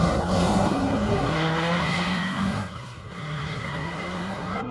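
Rally car engine at full throttle as the car passes close by, pitch rising through the gear, then a sudden lift about three seconds in before it pulls away again. Near the end the sound cuts abruptly to another rally car's engine.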